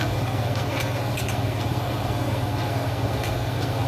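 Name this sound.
clock hands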